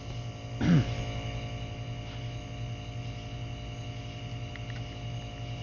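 Steady electrical mains hum from electric hot-plate burners running, a low buzz with several steady tones. A man clears his throat once about half a second in.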